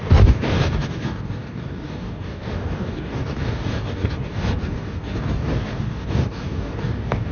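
Wind buffeting an outdoor microphone in a steady rumbling hiss, with a sharp thump about half a second in and a faint click near the end.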